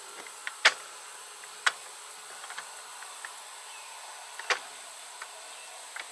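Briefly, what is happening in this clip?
RV slide-out retracting on its electric drive: a faint steady motor hum with a handful of sharp clicks and ticks.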